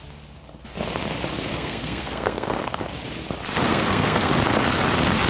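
Burning magnesium under a spray of water from a garden hose: dense hissing and sizzling with many sharp crackling pops. It starts quieter, picks up about half a second in and is loudest from about three and a half seconds in. The water makes the magnesium fire flare and throw sparks rather than go out.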